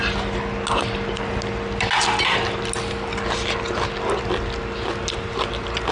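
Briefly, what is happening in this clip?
Eating sounds: chewing.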